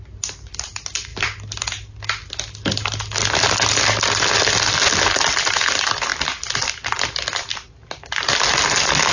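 Clear plastic packaging around small bags of diamond painting drills crinkling as it is handled and turned over: scattered crackles at first, then a dense stretch of crinkling from about three and a half seconds in until about seven and a half seconds in.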